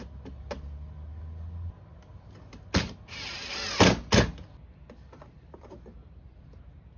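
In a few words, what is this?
drill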